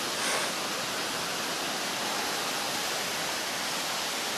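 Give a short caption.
Ocean surf breaking and washing up a sandy beach: a steady rushing that swells a little as each wave comes in.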